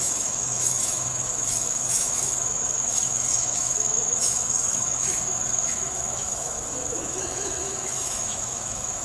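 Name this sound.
insects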